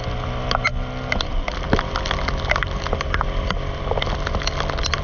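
Classic Vespa scooter's two-stroke engine running steadily while riding on a wet road in the rain, with irregular sharp ticks of raindrops striking the camera.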